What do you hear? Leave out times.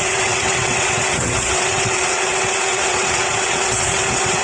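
Angle grinder running steadily against the steel of an axe head clamped in a vise, a constant whine under a harsh grinding noise.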